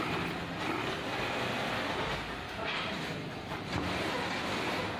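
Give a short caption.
Xingchi heavy-duty cylinder-bed industrial sewing machine stitching thick bag material, its motor and needle running in stretches that stop and start, over steady workshop noise.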